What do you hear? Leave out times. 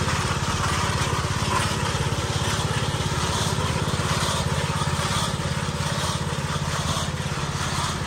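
RATO 6 HP single-cylinder four-stroke petrol engine running steadily on a double power trowel, driving its two gearboxes and trowel rotors.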